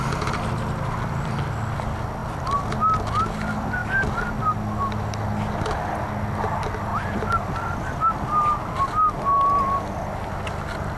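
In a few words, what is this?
bird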